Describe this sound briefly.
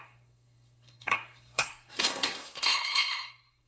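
Cast-iron and steel parts of an old Chandler & Price platen press knocking and clanking as it is taken apart.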